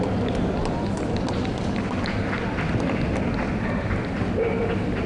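A handler's quick footsteps as he trots a dog around the show ring, heard as a run of light, sharp taps about two to three a second, over a low murmur of voices.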